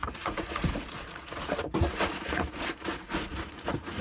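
A plastic-bagged bundle of folded jeans being pushed into a paperboard Priority Mail flat rate envelope: irregular crinkling and rustling of plastic against paperboard, with a few sharper scrapes about halfway through.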